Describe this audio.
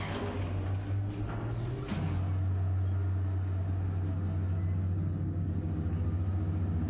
0 Lift FULL
A scary, mecanical, big elevator I created with multiples plugins and layers of my lift recordings.
A combination of START + ON + STOP.
cranck, lift, metal, mecanic, elevator, creak, rattle, door, old